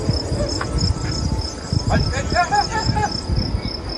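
Insect chirping: a steady, high-pitched pulsing at a few pulses a second. A brief run of short pitched calls joins it about two seconds in, over a low outdoor rumble.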